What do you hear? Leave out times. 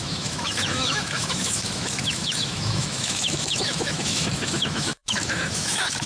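Chickens clucking and chattering.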